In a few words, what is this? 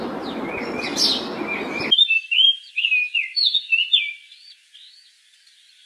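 birds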